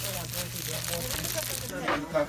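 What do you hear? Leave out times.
Indistinct background voices.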